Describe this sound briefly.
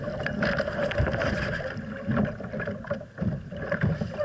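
Water rushing and splashing along the hull of an RS Aero sailing dinghy going fast through chop, surging and easing with the waves.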